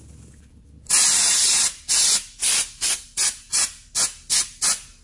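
Aerosol can of white lithium grease spraying onto a wheel hub face before the wheel is refitted. One long hiss about a second in is followed by about eight short spurts.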